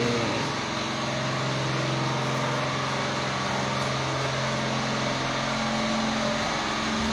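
Steady low hum of a running motor, a level drone that holds without change.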